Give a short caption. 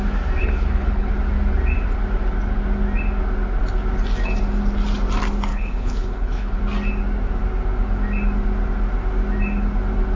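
Inside a city bus.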